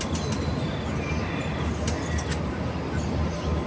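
Outdoor background noise: a steady low rumble with a few faint bird chirps and a handful of sharp clicks, two of them near the start and a cluster about two seconds in.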